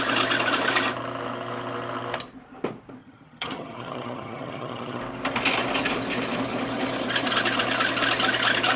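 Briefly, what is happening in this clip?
Drill press running with its bit cutting into a thick steel bar.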